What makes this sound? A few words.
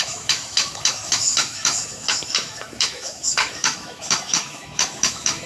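tambourine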